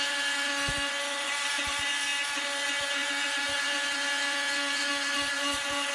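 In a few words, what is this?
oscillating multitool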